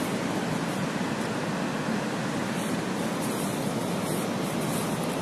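A steady, even rushing noise with no breaks or changes.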